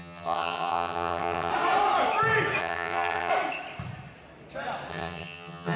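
Volleyball rally in a gymnasium: players' voices calling, and the ball being struck several times with echoing smacks, the loudest one just before the end.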